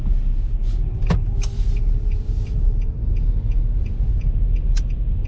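Car engine and tyre rumble heard inside the cabin while the car makes a U-turn. A turn-signal indicator ticks about three times a second from a little after one and a half seconds in, and there are two sharp clicks.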